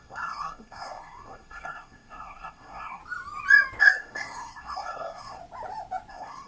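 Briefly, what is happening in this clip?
A litter of three-week-old Entlebucher Mountain Dog puppies crying, with many short, high-pitched overlapping calls.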